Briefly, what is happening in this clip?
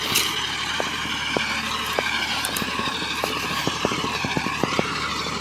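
Farm tractor's diesel engine running steadily as it works a flooded paddy field, a continuous drone with scattered short ticks over it.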